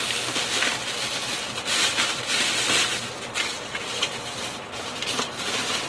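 Plastic bubble wrap crinkling and rustling as it is handled and pulled open by hand, with many sharp little crackles. It is somewhat quieter near the end.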